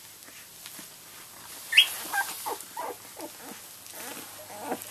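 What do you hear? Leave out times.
Twelve-day-old Samoyed puppies squeaking and whimpering.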